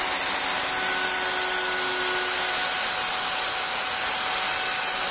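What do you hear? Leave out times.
Electric plunge router running at a steady high speed with a constant whine while its small bit cuts curved grooves into a wooden board.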